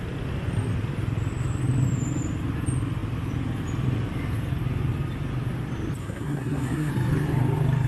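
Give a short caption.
Street traffic: motorcycles, motor tricycles and cars running past, swelling as each one passes, with a short horn toot.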